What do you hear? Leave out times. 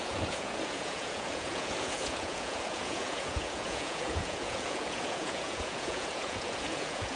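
Shallow, clear river running over a gravel bed, a steady rushing with some trickling.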